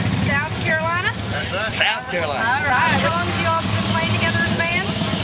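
Voices talking over a steady low engine-like rumble, with a short hiss about one and a half seconds in.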